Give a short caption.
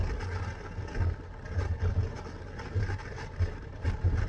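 Motorcycle running at steady road speed, its engine and tyre noise under a constant rush, with wind buffeting the helmet-mounted microphone in irregular low gusts.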